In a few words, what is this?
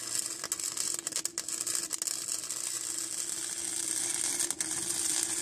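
welder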